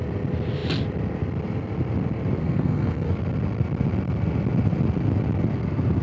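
Honda CRF250 Rally's single-cylinder engine running under way, under a steady low rumble, with a brief hiss about half a second in.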